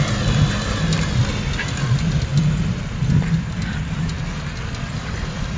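Small motorcycle engine running at low speed as it rides off across a field, heard from a distance as a steady low hum that wavers slightly.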